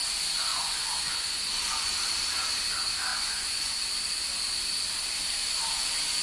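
Steady hiss with a constant high-pitched whine inside an EN57 electric multiple unit's passenger car, from the train's onboard equipment running.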